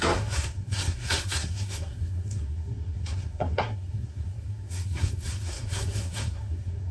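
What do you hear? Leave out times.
Stain being worked onto rough plaster rock with a gloved hand and applicator: irregular scratchy rubbing strokes.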